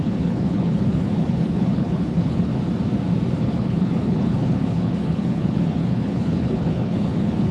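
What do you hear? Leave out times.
A Sydney Trains Millennium (M set) electric double-deck train heard from inside the carriage while under way: a steady low rumble of wheels and running gear.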